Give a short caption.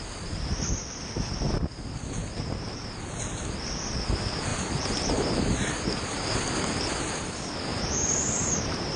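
Whitewater rapids rushing and splashing loudly and steadily around a kayak, picked up close to the water.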